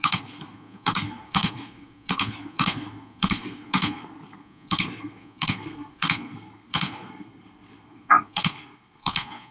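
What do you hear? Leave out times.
Computer mouse clicking: about eighteen short, sharp clicks at irregular intervals, often in quick pairs.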